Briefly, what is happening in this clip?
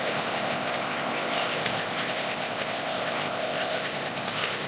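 John Deere tractor running under load while pulling a Claas Liner 1750 twin-rotor hay rake, its tines sweeping cut alfalfa into a windrow.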